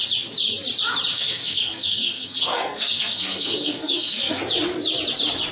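Many small birds chirping continuously, a dense high-pitched chatter of quick, repeated notes.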